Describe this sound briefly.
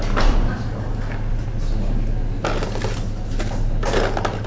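Small objects being moved and handled on a fly-tying table during a search for a bottle of head cement, a few light knocks and shuffles over a steady low hum, with faint voices in the room.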